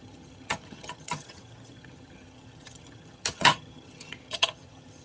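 A handful of light clicks and taps as small miniature broomsticks are handled and set down on a craft mat, the loudest a little over halfway through.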